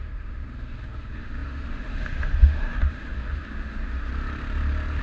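ATV engine running while riding over rough field ground, with heavy wind buffeting on the microphone. A few knocks and jolts come about halfway through.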